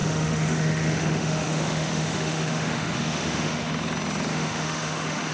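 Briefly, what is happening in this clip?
Military helicopter running close by.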